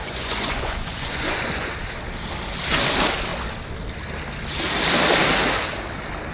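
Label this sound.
water waves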